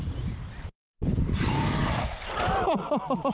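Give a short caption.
Electric motor of a large RC basher truck running on grass with a rushing, rumbling noise.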